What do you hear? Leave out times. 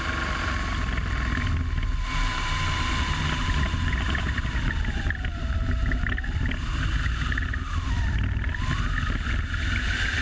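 De Havilland Tiger Moth biplane in flight, its four-cylinder inverted inline engine and propeller droning steadily under slipstream wind rushing past the wing-mounted microphone.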